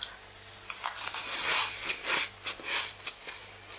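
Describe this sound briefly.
Flaky freezer frost crunching and crackling in repeated bursts of sharp clicks as it is scraped and eaten, over a faint steady low hum.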